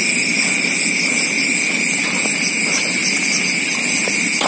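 Night insect chorus of a rice paddy: a steady, high, continuous trilling. One sharp click sounds near the end.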